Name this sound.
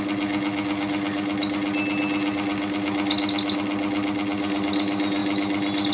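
chick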